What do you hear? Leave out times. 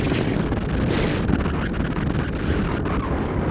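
Steady rushing noise of wind buffeting the microphone and the dog-drawn rig rolling fast over a leaf-strewn dirt trail, with a deep rumble underneath.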